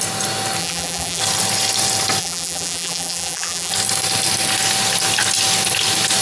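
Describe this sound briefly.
Breadcrumb-coated cauliflower florets sizzling in hot oil in a frying pan.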